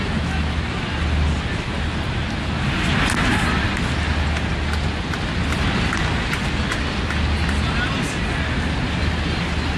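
Steady ballpark crowd murmur, with one sharp pop about three seconds in as an 88 mph pitch smacks into the catcher's mitt for a strike.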